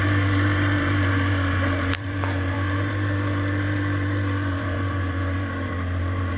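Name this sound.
engine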